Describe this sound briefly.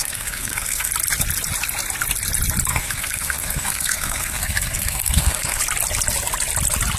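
Small woodland stream trickling and babbling over stones and leaf litter: a steady watery patter.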